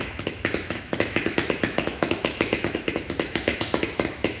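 Shoes tapping quickly and steadily on a hard floor, about five taps a second, from jogging in place while seated.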